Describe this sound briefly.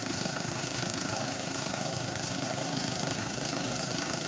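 An engine running steadily at an even speed throughout, with a constant hum.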